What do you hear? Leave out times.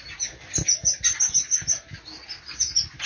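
Caged canaries feeding: scattered sharp clicks of beaks pecking and cracking seed.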